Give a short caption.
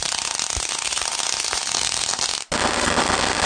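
MIG/MAG welding arc running a weld on thin steel plate over a copper backing bar, crackling and sizzling steadily with sharp pops.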